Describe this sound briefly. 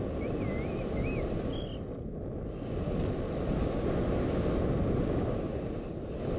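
Wind rushing over a helmet-mounted camera's microphone and downhill mountain-bike tyres running over a fast dirt and gravel track, the noise swelling and easing with speed.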